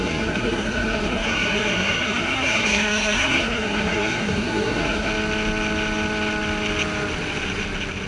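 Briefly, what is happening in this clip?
Sportbike engine running hard at steady high revs, its pitch rising and falling gently with the throttle through the bends, over a constant rush of wind on the helmet-mounted microphone.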